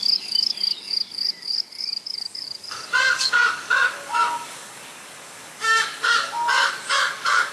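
Meadow crickets chirring in a steady, pulsing high trill that stops about three seconds in. Two bouts of short, harsh animal calls follow, each bout a quick string of three or four calls.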